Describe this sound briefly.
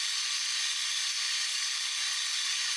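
Benchtop belt sander (linisher) running with a birch wooden cup pressed against the belt, a loud steady hiss of sanding.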